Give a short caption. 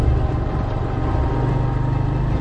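Small motorbike engine running steadily while being ridden, a continuous low drone.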